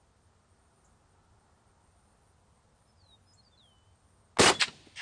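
One shot from a suppressed Springfield M1A rifle in .308 Winchester, fitted with an AAC SDN-6 suppressor, about four and a half seconds in after quiet outdoor ambience. It is a sudden, sharp report with a brief trailing echo.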